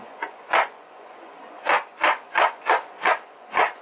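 Chef's knife chopping a purple onion on a cutting board: a single chop about three-quarters of a second in, then a run of six quick chops at about three a second.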